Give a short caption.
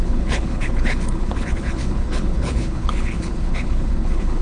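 Steel nib of a Lamy Safari fountain pen with a medium nib scratching across notebook paper in a run of short strokes as a word is written, over a low steady background hum.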